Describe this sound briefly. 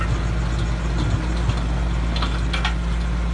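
Compact tractor engine running steadily under load, driving a Woodland Mills WG24 PTO stump grinder whose 24-inch cutter wheel grinds into a stump and the soil around it. A few sharp cracks and clatters of cutting and flying chips come now and then.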